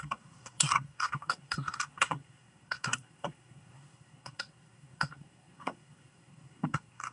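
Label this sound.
computer mouse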